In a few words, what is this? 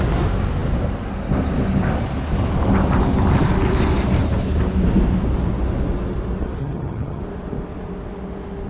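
wind and traffic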